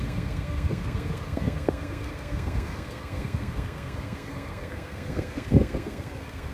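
Wind buffeting the handlebar-mounted microphone over the low rumble of bicycle tyres rolling on brick pavers, with a couple of sharp knocks near the end.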